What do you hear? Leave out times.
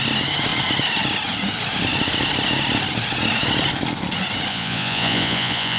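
Small electric motor of a cheap RC buggy whining as the buggy spins donuts. The pitch rises and falls over and over.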